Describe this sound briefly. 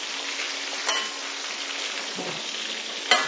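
Pieces of fish frying in hot oil in a wok: a steady sizzle, with two sharp knocks of the spatula on the pan.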